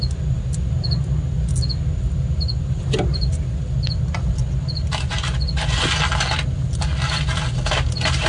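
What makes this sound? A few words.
cricket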